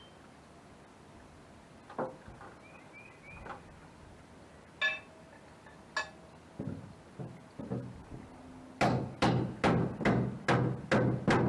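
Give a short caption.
Hammer blows driving nails overhead.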